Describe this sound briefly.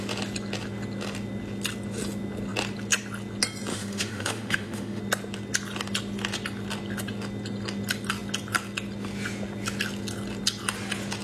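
Metal spoon clinking and scraping against a ceramic bowl in many short sharp clicks, with chewing and biting of boneless chicken feet in chili oil, over a steady low hum.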